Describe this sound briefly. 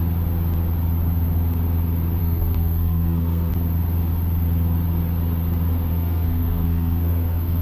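Cessna 152's Lycoming four-cylinder piston engine and propeller running at steady power, a constant low drone with a slight shift in its tone late on.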